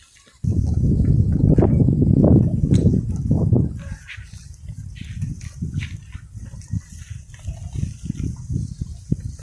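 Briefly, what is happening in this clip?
A herd of Kankrej cattle walking and grazing through dry scrub, heard under uneven rumbling gusts of wind on the microphone.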